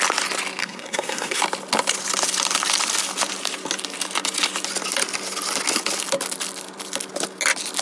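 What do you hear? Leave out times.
Cardboard box and plastic packaging being opened by hand.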